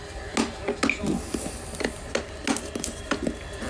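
A utility knife and hands clicking and knocking against an aluminium card-box case as its seal stickers are cut: about eight irregular sharp clicks, the loudest about half a second in and again past the middle.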